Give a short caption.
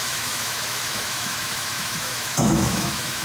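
Raw shrimp sizzling in hot oil and butter with garlic and onion in a stainless steel sauté pan, a steady hiss.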